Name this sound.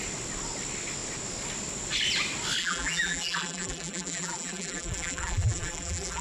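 bird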